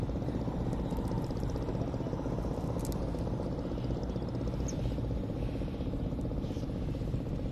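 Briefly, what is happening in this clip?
Light rustling and faint scattered clicks as hands work a fine nylon fishing net, picking out small fish, over a steady low rumble.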